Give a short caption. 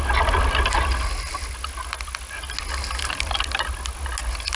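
Long-handled rake dredging mud and weeds out of a shallow stream.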